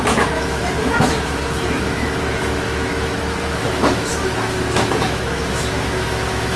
Büchenbach, Erlangen, Deutschland - street works - laying fibre optic calbes
Some soundclips i recorded the last days. I combined them to one bigger part with little breaks.
There are different sounds of road works while laying fiber optic cables into the ground. (sawing machine, little earth mover, drilling etc.)
Deutschland, European Union, 4 June